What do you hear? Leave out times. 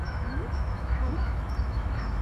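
Outdoor ambience.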